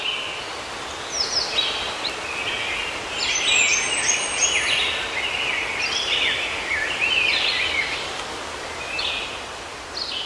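Several songbirds chirping and singing in quick short calls and trills over a steady background hiss, thinning out and fading away near the end.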